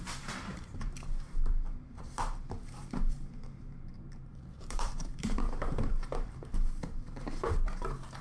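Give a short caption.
A sealed hockey card box being unwrapped and opened by hand: plastic wrap tearing and crinkling, and the cardboard box scraping, tapping and flaps being pulled open, in irregular bursts with a few quieter pauses.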